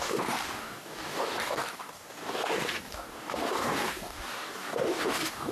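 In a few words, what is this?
wading footsteps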